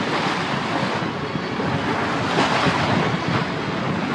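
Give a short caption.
Steady wind noise on the microphone with water rushing along the hull of a sailboat under sail.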